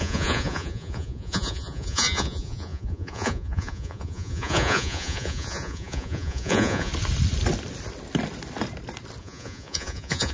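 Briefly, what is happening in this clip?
Hand tool knocking and scraping through the hard-packed debris of a pack rat nest.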